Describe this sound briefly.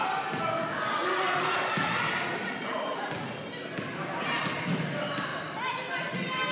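Basketball dribbling on a hardwood gym floor.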